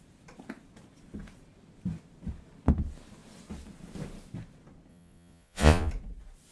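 A series of dull knocks and thuds, the loudest a heavy thump about five and a half seconds in that trails off in a low rumble.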